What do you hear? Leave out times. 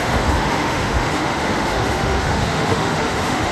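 Steady rush of flowing water, like a mountain creek.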